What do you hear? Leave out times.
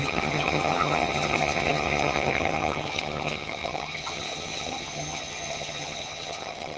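Water rushing and bubbling, as heard by an underwater camera, in several cut-together clips.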